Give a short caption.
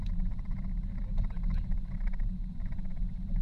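Steady road and engine noise of a car being driven, heard from inside the cabin: a loud low rumble.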